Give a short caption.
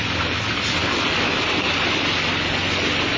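Large shoal of farmed pond fish thrashing and splashing at the surface in a feeding frenzy as feed is scattered into the water.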